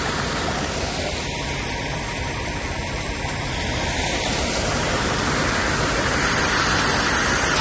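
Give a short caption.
Ready-mix concrete truck running steadily, engine and rotating drum, with the load being mixed further.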